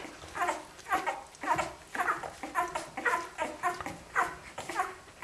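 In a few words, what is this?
puppies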